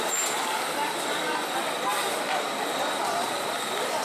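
Itapemirim double-decker coach moving slowly and turning on a cobblestone street, its engine running, with people's voices around.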